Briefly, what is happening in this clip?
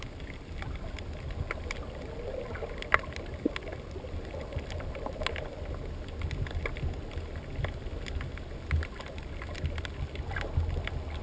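Underwater ambience heard through a GoPro camera's waterproof housing: a steady low rumble of water movement with scattered faint clicks and crackles.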